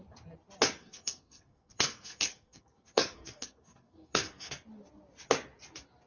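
Rhythmic slaps of a hand against the body as the arms swing in a tai chi arm exercise. About every second and a quarter comes one sharp slap, followed by two or three lighter pats.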